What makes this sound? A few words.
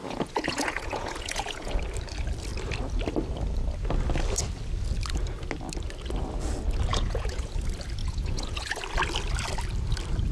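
water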